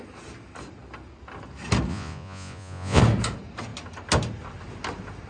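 Three dull thumps, the loudest about halfway through, with lighter knocks and rustling between, as the nylon cord tie-down over a fiberglass ladder in a metal pickup bed is hauled tight with a marlinspike.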